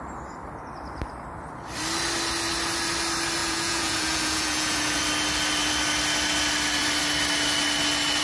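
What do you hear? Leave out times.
A few sharp, separate knocks of a hatchet chopping a small piece of wood into a tooth shape.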